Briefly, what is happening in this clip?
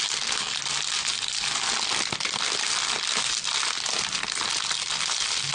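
Clear plastic bag being crumpled and crinkled in the hands close to a microphone.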